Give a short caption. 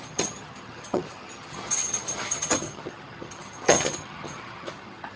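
Scattered knocks, clinks and a short run of rattling as a side section of a camouflaged boat blind is worked loose from an aluminium jon boat.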